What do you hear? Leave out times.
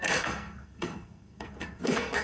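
Plastic clicks and knocks from a toy side-loading garbage truck's arm being worked by hand, with small plastic wheeled bins lifted, tipped and set down on a concrete floor. It is an irregular string of about eight separate knocks.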